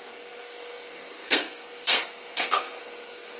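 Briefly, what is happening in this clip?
Sharp clicks and snaps of hand tools and stiff electrical wire being worked at a wall-mounted electrical box, about seven in all.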